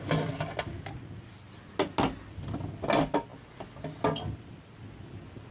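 Irregular light clicks and knocks of a clear plastic pet enclosure and its vented plastic lid being opened and handled, the loudest knock about two and a half seconds in.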